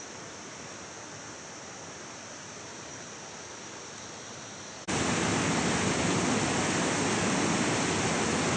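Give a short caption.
Rushing river water tumbling over rocky rapids, a steady noise.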